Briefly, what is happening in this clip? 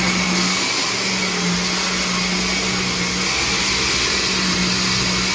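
A loud electric motor appliance running steadily with a whirring hiss and hum.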